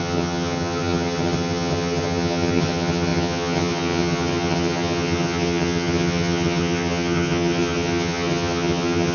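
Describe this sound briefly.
Diesel-electric locomotive (State Railway of Thailand Hitachi 4513) pulling out at low speed, its diesel engine running loudly and steadily under load as it passes close by.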